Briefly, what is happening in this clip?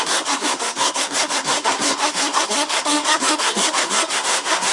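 Japanese pull saw cutting through a wooden bar stool leg in quick back-and-forth strokes, stopping a few times for brief pauses. The saw runs flush against a plywood guide to cut the leg off square, and it cuts through smoothly.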